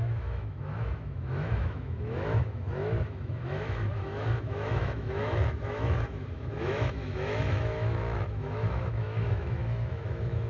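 Supercharged engine of a Ford XE Falcon panel van revving hard in repeated surges, about two a second, while its rear tyres spin in a smoking burnout, then settling to a steadier high-rev note near the end.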